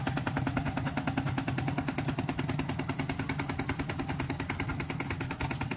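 Single-cylinder diesel engine of a two-wheel walking tractor chugging in a fast, even beat as it pulls a wooden trailer past. It cuts off suddenly near the end.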